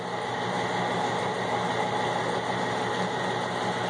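A steady machine hum with a constant pitched drone, unchanging throughout, such as running equipment or a motor.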